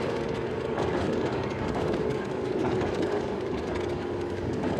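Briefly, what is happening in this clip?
Running noise heard inside a 115 series electric train as it slows for a station: the motor and gear whine falls steadily in pitch and the sound gets gradually quieter, over a constant rumble with clicks from the wheels on the track.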